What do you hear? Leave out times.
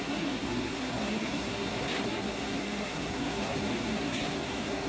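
Electric locomotives, an FS E656 among them, standing at the platform with their equipment running.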